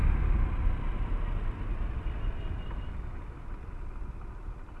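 Hero Splendor 100 cc single-cylinder four-stroke motorcycle riding, its engine and wind noise dying down steadily as the bike slows.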